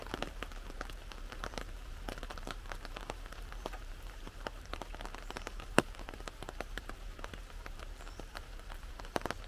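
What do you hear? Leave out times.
Rain falling on an umbrella overhead.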